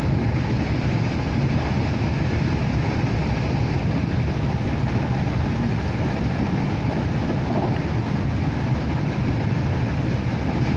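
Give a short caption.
Steady running noise heard inside a Eurobahn regional train travelling at speed, heaviest in the low end, with no breaks or separate knocks.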